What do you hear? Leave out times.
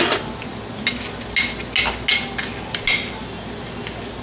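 Metal spatulas clacking and scraping on a frozen cold-stone plate as ice cream is chopped and mixed.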